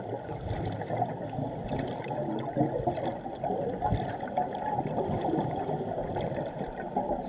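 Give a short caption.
Muffled underwater sound through a GoPro housing: a scuba diver breathing through a regulator, with steady bubbling and water noise.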